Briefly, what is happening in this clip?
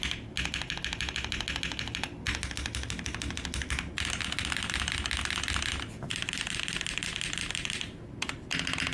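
Typing on a custom 65% mechanical keyboard: polycarbonate Bakeneko65 case with a stainless steel weight, POM plate on a gummy o-ring mount, broken-in lubed Whipped Cream linear switches and Cherry Taro keycaps.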